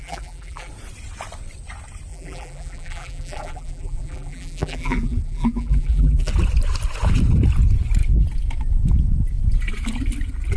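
Shallow water sloshing and splashing, stirred by hands and legs working among floating weeds. Sparse small drips and clicks at first, growing into louder, irregular sloshing from about halfway in.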